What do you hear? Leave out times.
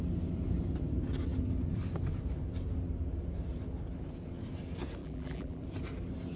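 Supermarket ambience: a steady low hum, as of the refrigerated display cases, with faint rustling and a few light clicks.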